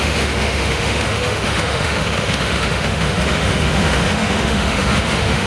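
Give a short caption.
Lockheed L-1049 Super Constellation's four Wright R-3350 radial piston engines running as the airliner taxis on its propellers, a loud steady drone.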